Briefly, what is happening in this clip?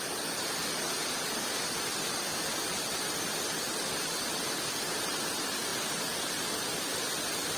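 Steady roar of a waterfall.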